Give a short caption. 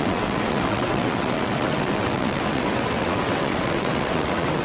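Whitewater of a mountain stream cascading through a narrow rock gorge just below, a loud, steady rushing noise that never lets up.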